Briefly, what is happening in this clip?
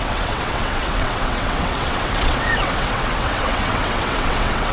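A steady rush of wind noise on the microphone.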